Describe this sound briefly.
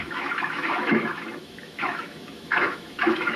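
Water splashing and sloshing as a northern pike is grabbed and landed by hand in the shallows, with a couple of dull bumps.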